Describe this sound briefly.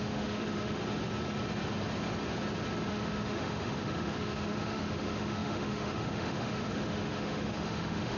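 Steady machinery drone of a chiller plant room, chilled water pumps and their electric motors running, with a constant hum.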